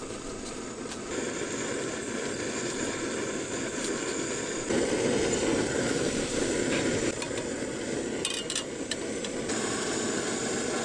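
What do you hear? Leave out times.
Camping gas stove burner running with a steady low rush under a pot, with some clatter of cooking utensils. The sound changes abruptly several times.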